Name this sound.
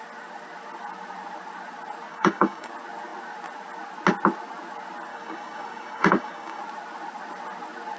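computer mouse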